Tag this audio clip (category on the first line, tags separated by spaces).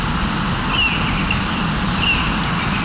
Soundscapes > Nature
soundscape raspberry-pi natural-soundscape phenological-recording alice-holt-forest nature field-recording meadow